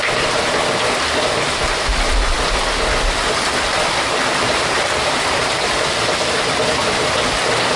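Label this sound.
rain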